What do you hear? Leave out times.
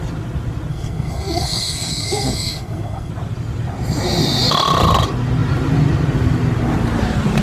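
A man snoring in his sleep.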